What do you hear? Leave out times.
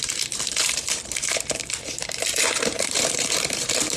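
Shiny plastic wrapper of a baseball card pack being torn open and crinkled by hand.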